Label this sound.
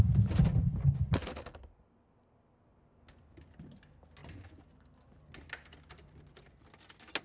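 keys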